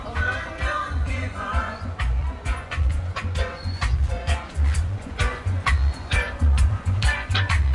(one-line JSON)
{"title": "Feira, Cachoeira - BA, Brasil - Feira, barracas de cds e dvds", "date": "2016-05-27 12:15:00", "description": "Na feira, cada barraca de cds escuta sua música, e testa seus dvds.\nIn the free market, each sailesman testing a different cd.", "latitude": "-12.60", "longitude": "-38.96", "altitude": "8", "timezone": "America/Bahia"}